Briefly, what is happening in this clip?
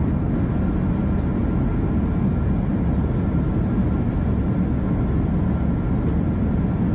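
Steady cabin drone of a Boeing 777-200ER in flight, heard from a window seat over the wing: engine and airflow noise from its Rolls-Royce Trent 892 turbofans, with a faint steady whine above the rumble. A few faint clicks from the cabin sound over it.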